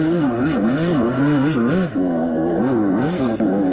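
Yamaha YZ85 two-stroke single-cylinder dirt bike engine revving up and down over and over as the throttle is worked on and off, its pitch climbing and dropping several times.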